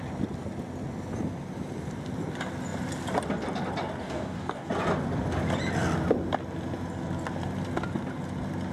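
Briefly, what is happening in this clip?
Liebherr R954C high-reach demolition excavator's diesel engine running steadily, overlaid by spells of cracking and crunching as its demolition jaws bite through concrete and rubble falls from the upper floors.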